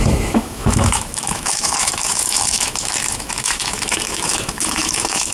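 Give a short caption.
Foil wrapper of a Panini Adrenalyn XL trading-card booster pack crinkling as it is torn open by hand and the cards are pulled out.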